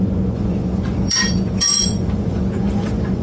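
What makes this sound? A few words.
spoon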